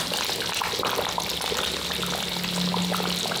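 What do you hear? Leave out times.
Thick rice-and-milk pudding bubbling and plopping in a metal pot as a spatula stirs it, with scattered clicks and scrapes of the spatula against the pot.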